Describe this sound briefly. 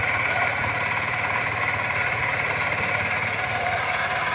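VST Shakti 130 DI power tiller's single-cylinder diesel engine running with an even, rapid chug, under load as the rotary tiller digs into the soil.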